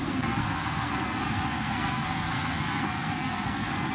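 Steady rushing noise with no separate events, of even strength throughout.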